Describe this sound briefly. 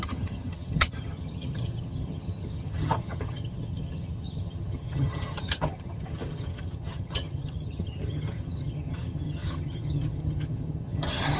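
Ratchet and 17 mm socket working on a car's oil drain plug that won't break loose: a few sharp metal clicks and clinks.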